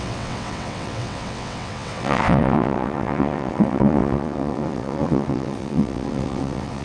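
Steady hiss of a torrential downpour. About two and a half seconds in, a sudden loud thunderclap cracks, then rumbles on in uneven booms for a few seconds.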